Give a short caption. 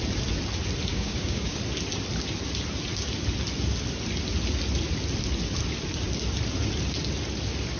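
Steady rain falling, with a dense patter of individual drops and a low rumble of thunder underneath that swells slightly now and then.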